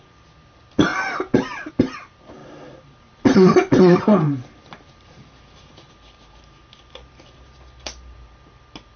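A person coughing: three short coughs, then a louder pair of coughs about a second later, followed by faint scattered clicks.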